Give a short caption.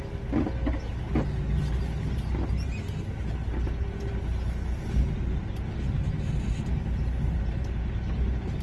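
Semi truck's diesel engine running at low speed, heard from inside the cab as the tractor-trailer creeps and maneuvers.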